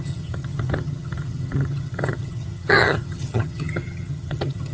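Newborn kittens, faint: a single short mew about three seconds in, with small soft rustles and scratches as they shift about on a puppy pad.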